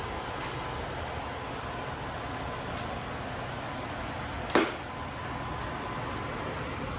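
Steady hum of a MARTA rail car's ventilation and onboard equipment while the train stands at the station, with no wheel or motor noise. One sharp knock sounds about four and a half seconds in.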